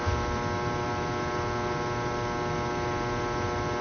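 Steady electrical hum with a faint hiss from the sound system, several steady tones held level throughout.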